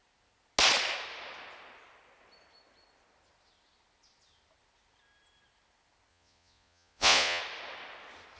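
Two shots from a .22 semi-auto PCP air pistol built on a Huben K1 action, about six seconds apart, each a sharp crack followed by a long fading echo.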